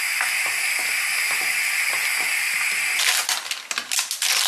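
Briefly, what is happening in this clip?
A pan of soup tteokbokki simmering with a steady bubbling hiss.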